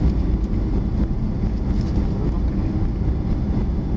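Cabin noise inside a Boeing 737-400 taxiing, its CFM56 engines at low taxi power: a steady low rumble with no breaks.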